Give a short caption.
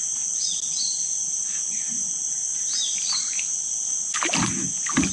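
Steady, high-pitched insect chorus from the riverside forest.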